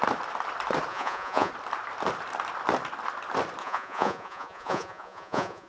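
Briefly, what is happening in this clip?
Marching feet of a ceremonial troop stamping in unison in parade step.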